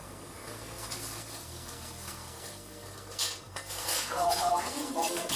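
Lift car running with a steady low hum, then metallic clattering and clinking from about three and a half seconds in.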